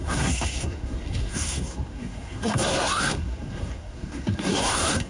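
4 mm nylon paracord sliding and rasping as it is drawn through a macramé knot, twice, each pull with a short rising squeak, then a light click near the end.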